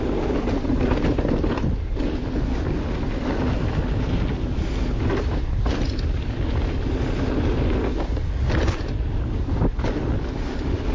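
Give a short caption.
Wind rushing over a GoPro's microphone and low rumble from a mountain bike rolling along a dirt trail. The noise is steady.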